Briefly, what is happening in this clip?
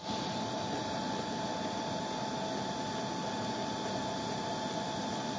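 Portable diesel air heater running steadily: fan and burner noise with a constant whine.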